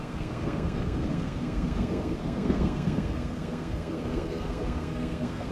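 Wind rumbling and buffeting on the microphone, a steady noise heaviest in the low end.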